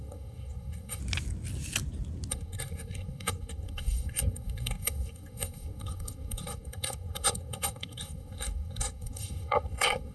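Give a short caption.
Knife cutting into and hollowing out a ripe tomato: small crunching and scraping sounds with scattered sharp clicks.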